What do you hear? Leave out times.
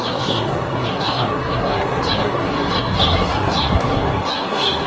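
Small birds chirping in short, repeated calls over a steady low rumble.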